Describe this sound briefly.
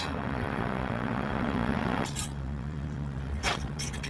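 Scattered light metallic clicks and clinks as thin metal pad-hardware clips are pressed into a brake caliper bracket by hand, over a steady background hum.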